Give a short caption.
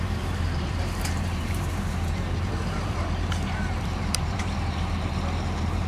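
Steady low drone of a heavy vehicle engine running at idle, with men's voices talking in the background and a few faint sharp cracks.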